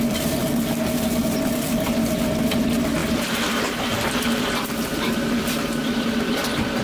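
Steady hum and rush of a commercial kitchen's gas range and extractor fan while oil heats for chili oil, with faint clicks and a little hiss from about the middle on.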